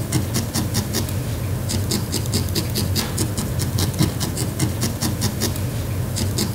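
A barbed felting needle stabbing repeatedly into wool, tacking fibre into place. It makes a quick, even run of light scratchy pokes, several a second.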